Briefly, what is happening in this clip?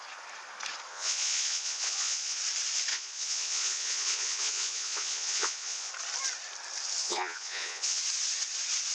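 Metal fan-shaped leaf rake scraping over bare soil and dead grass in repeated uneven strokes, with leaves and debris rustling.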